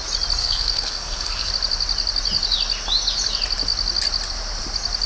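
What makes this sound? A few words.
insect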